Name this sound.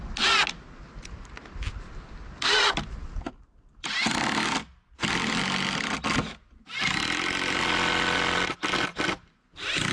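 impact driver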